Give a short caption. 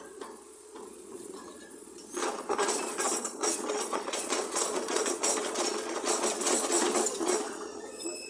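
JCB tracked excavator digging its bucket into stone rubble.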